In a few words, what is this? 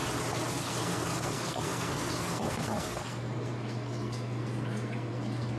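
water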